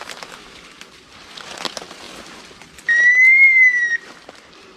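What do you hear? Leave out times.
A dog whistle blown.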